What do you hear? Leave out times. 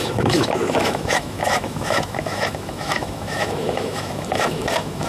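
Irregular clicks, taps and scrapes of a screwdriver working at the plastic casing of an old Labcraft-branded break-glass fire alarm call point as it is opened up.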